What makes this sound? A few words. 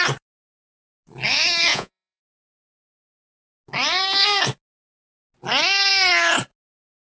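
cat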